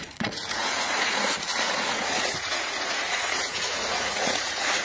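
In-shell hazelnuts, gravel and stones rattling as gloved hands stir them together in a plastic crate: a dense, steady rattle starting about half a second in.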